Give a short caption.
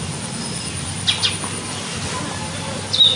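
Outdoor ambience: a steady high-pitched insect drone, with short bird chirps now and then and a few sharp clicks.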